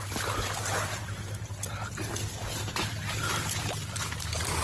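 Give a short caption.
Water splashing and sloshing in irregular strokes over a steady low hum.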